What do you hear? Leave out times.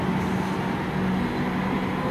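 Comeng electric train moving along the platform.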